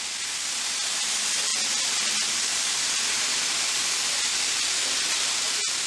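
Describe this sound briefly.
Steam locomotive venting steam at track level.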